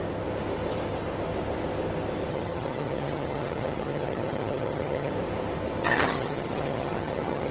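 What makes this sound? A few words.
room tone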